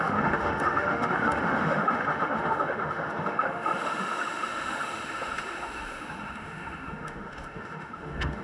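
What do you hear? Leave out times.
Muffled underwater rushing and gurgling of water, picked up by a camera held below the surface.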